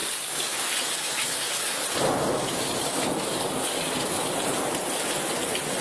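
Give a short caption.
Heavy rain hissing steadily.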